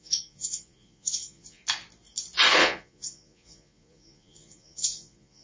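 Metal kitchen utensils clinking and clattering: a spoon and steel pans or containers being handled while a tempering is prepared. Scattered short clicks, with one louder clatter about two seconds in.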